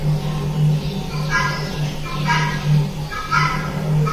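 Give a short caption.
A steady low hum.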